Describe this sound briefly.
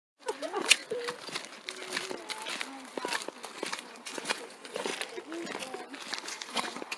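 Indistinct voices in the background.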